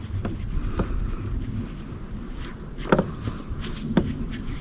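A few faint knocks and clicks over a low, steady rumble.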